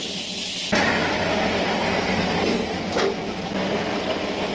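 Hot oil sizzling in an iron kadai as vegetables deep-fry, turning suddenly louder and fuller about a second in. A couple of short scrapes or clinks come around three seconds in.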